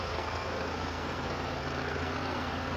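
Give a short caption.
Compact wheel loader's diesel engine running at low speed as the machine creeps forward under power.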